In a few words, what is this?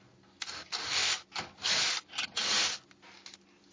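impact wrench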